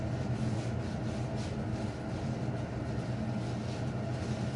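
A steady low hum, with faint, irregular crinkling of plastic garbage bags being handled and bunched up.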